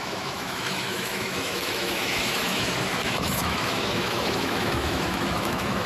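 Model railway trains running on the track: a steady whirring, rattling rumble of wheels and motors that grows louder as a train passes close by, with one sharp click about three seconds in.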